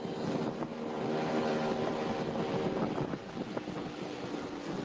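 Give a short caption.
Motorboat engine running at speed, a steady drone, mixed with wind buffeting the phone's microphone and rushing water.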